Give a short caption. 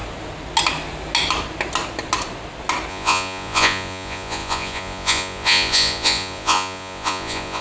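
Metal spoon scraping and clinking inside a container while thick sweetened condensed milk is spooned out of it.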